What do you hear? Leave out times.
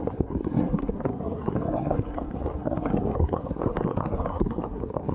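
Dishwasher in its wash cycle, heard from inside the tub: jets of water from the spray arms splashing over the dishes, rack and camera in a loud, steady rush with many small irregular knocks of water striking close by.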